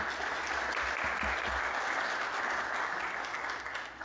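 Congregation applauding, fading away near the end, with a few low thuds in the first two seconds.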